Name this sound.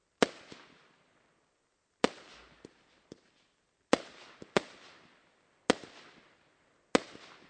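fireworks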